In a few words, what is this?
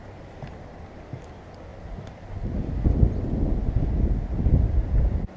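wind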